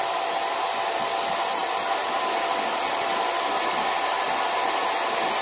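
Havells 1500 W hand-held hair dryer running steadily: a continuous rush of air with a faint steady whine in it.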